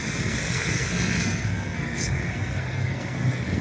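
Steady low rumble of distant road traffic.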